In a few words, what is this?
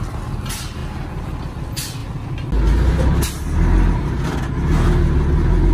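dump truck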